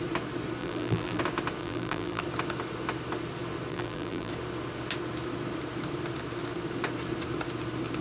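Scattered small clicks and taps from handling a dyed leather axe sheath and fitting its brass screws, over a steady low hum.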